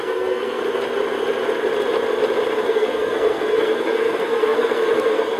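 Electric stand mixer running steadily at medium speed, its flat paddle beating egg yolks into creamed butter and sugar in a glass bowl. The motor is switched off right at the end.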